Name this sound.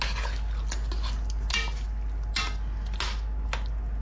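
stirring pot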